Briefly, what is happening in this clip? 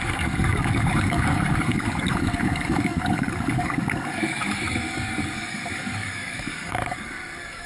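Underwater ambient noise picked up by a submerged camera.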